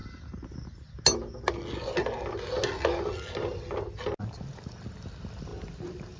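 Metal spatula stirring and scraping thick masala gravy in a kadai, with clinks of metal against the pan, set off by a sharp clack about a second in. The stirring stops about two-thirds of the way through and a quieter steady sound follows.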